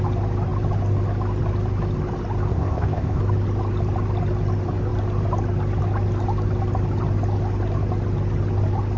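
Aquarium water circulation: water steadily trickling and splashing, over a steady low hum from the tank's pump.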